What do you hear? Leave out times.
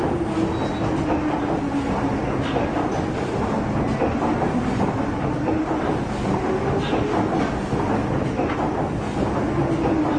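Paddle steamer Waverley's 1946 Rankin & Blackmore triple-expansion steam engine running at speed, its cranks and connecting rods turning.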